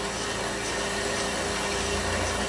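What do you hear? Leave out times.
Horizontal metal-cutting band saw running and cutting through a steel block: a steady motor hum under the rasp of the blade in the cut.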